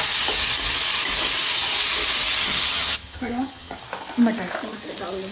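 Tomato pieces and green masala paste sizzling in hot oil in a metal kadhai as a flat spatula stirs, with scattered clicks and scrapes of the spatula against the pan. The sizzle cuts off suddenly about two and a half seconds in, leaving a much quieter stretch.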